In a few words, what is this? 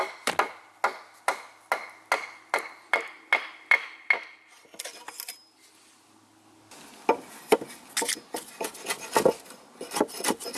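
axe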